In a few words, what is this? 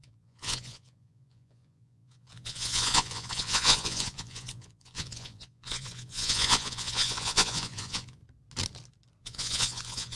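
card pack wrapper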